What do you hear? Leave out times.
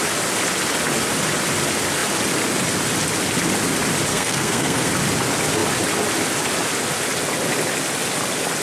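Heavy rain falling steadily in a thunderstorm: an even, unbroken hiss of rain.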